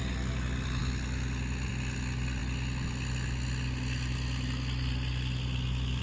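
Diesel engine of a tugboat towing a string of cargo barges, running steadily with a low, even drone.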